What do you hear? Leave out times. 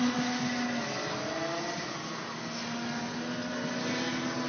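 Several Rotax Max 125 cc two-stroke kart engines racing, their notes rising and falling as they accelerate and slow.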